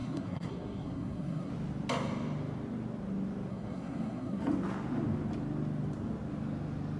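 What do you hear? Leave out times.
Handling sounds as a plastic wire-feed tube is fitted to a laser welder's wire feeder.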